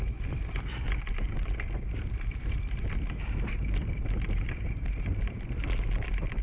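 Steady low rumble and wind buffeting on the microphone from a dryland dog rig running over a rough woodland trail. Many quick clicks and rattles sound as the rig jolts over the ground.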